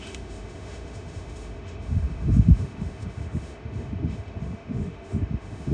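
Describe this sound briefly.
A hand rubbing sanding sealer onto a turned purpleheart wood handle on the lathe, in irregular strokes. Three sharp clicks stand out, and a steady faint hum runs underneath.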